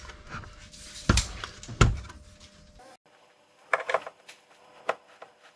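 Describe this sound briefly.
Handling noise of a vintage receiver's metal chassis being turned over on a work mat, with two heavy knocks as it is set down.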